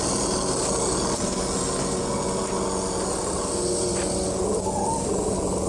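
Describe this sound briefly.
Electric motor and gears of an HG P402 RC crawler truck whining as it drives.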